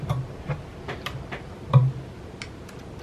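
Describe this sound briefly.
Irregular light clicks and taps of metal bridge clamps being handled on an acoustic guitar's top.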